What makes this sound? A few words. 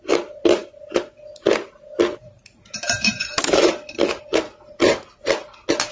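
cornstarch crunching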